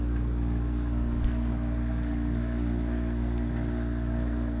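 Steady background hum of a running machine, made of a few fixed low tones, with a faint tap about one and a half seconds in.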